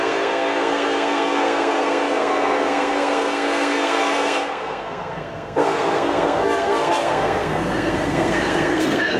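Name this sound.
train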